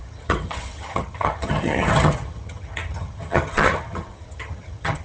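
Kitchen handling noises: scattered knocks and clicks as a door or drawer is opened and shut and things are moved about, with one sharp knock just before four seconds in.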